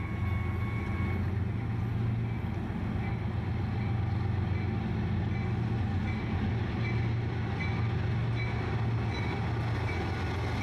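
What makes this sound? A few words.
freight train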